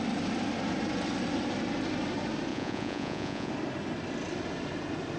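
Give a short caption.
Airbus H145 air-rescue helicopter in flight.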